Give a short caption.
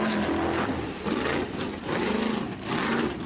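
High-horsepower formula off-road buggy engine at full throttle as the car skims across water.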